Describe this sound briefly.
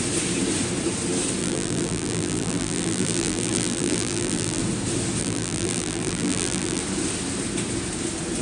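Loaded covered hopper cars of a sand train rolling past at a steady speed: a continuous rumble and clatter of steel wheels on rail.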